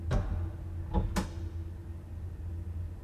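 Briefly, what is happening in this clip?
Elevator car travelling: a steady low hum of the drive throughout, broken by a handful of sharp clunks and clicks as the car runs in the shaft.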